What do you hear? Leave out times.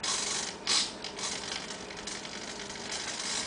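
Miniature RC servo's motor and gear train whirring in many short bursts, each burst the servo driving to a new position as the NE555 control pulse is changed by turning a potentiometer.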